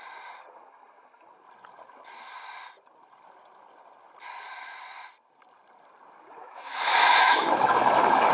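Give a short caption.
Scuba diver breathing through a regulator underwater.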